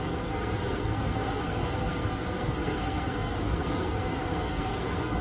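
Steady low hum with a faint hiss, even throughout and with no distinct clicks or knocks.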